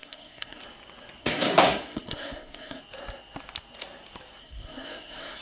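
Handling noise from a camera being fumbled with in the dark: scattered clicks and knocks, with a short loud rustling burst about one and a half seconds in. A faint steady high tone runs through the second half.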